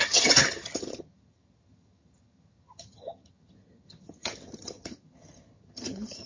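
Plastic wrapping on a Mini Brands capsule being peeled and crinkled by hand, loud and crackly for about two seconds, with a brief rustle again about four seconds in. Near the end a voice holds a short, steady note.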